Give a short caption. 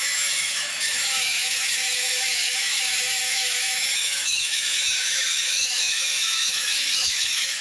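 DeWalt brushless 3-inch cutoff tool cutting perforated sheet steel: a steady whine from the abrasive wheel over a hiss of grinding, its pitch wavering slightly as the wheel bites into the metal.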